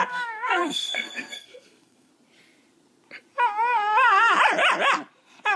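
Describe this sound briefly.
A puppy "singing" on command: drawn-out howls with a wavering, warbling pitch, with a couple of harsh barks early on and a short high whine later.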